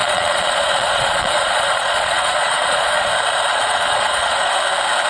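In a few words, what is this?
zipline trolley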